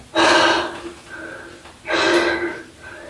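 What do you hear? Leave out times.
A person breathing heavily under exertion while holding a side plank.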